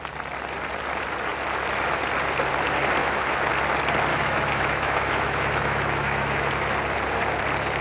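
Large stadium crowd applauding, swelling over the first couple of seconds and then holding steady.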